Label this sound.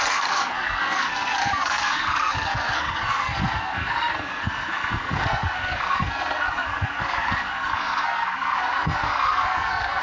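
geese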